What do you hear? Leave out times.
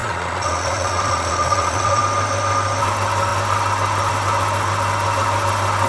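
Halifax 524 metal lathe running and turning a shaft: a steady mechanical hum with a whine.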